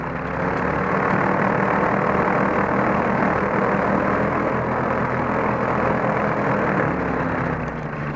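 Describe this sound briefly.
Kolb ultralight aircraft engine running at idle while taxiing.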